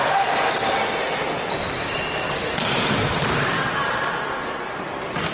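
Indoor volleyball play: a few sharp hits of the ball, short high squeaks of sneakers on the wooden court, and voices echoing in the hall.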